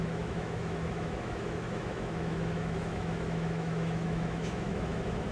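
Refrigeration vacuum pump running steadily with a low hum, and a single click near the end.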